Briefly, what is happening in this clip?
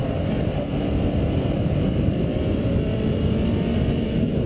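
Mazda MX-5 NB's 1.8-litre inline-four pulling hard on track, its pitch climbing through each gear and dropping back at the shifts, under a dense rush of wind and road noise.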